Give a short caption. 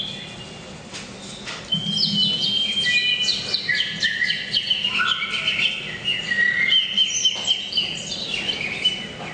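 Human vocal mimicry of birdsong: rapid high chirps, trills and sliding whistled calls in two long runs.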